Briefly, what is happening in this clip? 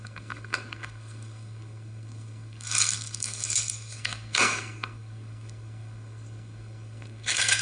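Small plastic objects being handled: a few light clicks.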